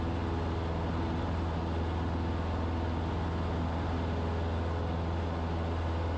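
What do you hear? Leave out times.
Cessna 150's four-cylinder Continental O-200 engine and propeller running at full power through the takeoff roll and climb-out: a steady, loud drone with a strong low hum that does not change.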